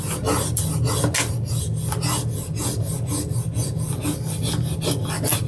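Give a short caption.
A rub-on transfer being burnished down onto a painted wooden cutout: quick, continuous scratchy rubbing strokes with a few sharper clicks, over a steady low hum.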